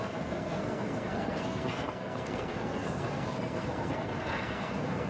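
Heritage double-deck electric tram running past close by: a steady rumble of its wheels and running gear on the rails, with a faint steady whine in the first half.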